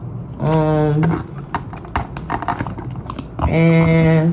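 Light clicking and tapping of plastic takeout containers and utensils being handled, with a woman twice humming a held note.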